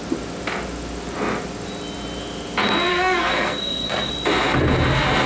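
A front door being handled and shut: a few light clicks early on, a drawn-out creak about two and a half seconds in, and a heavy thud from the door near the end, the loudest sound. Over this the small metal tubes of a door-hung wind chime ring with a steady high tone.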